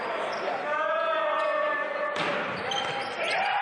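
Volleyball struck on the serve: one sharp slap about two and a half seconds in, echoing in a large gym. A drawn-out call from a voice comes before it, and players' voices follow.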